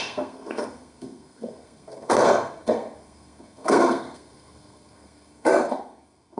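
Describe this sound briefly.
Narrow chisel pressed by hand through a small plywood piece, chopping out the wood left between drilled holes.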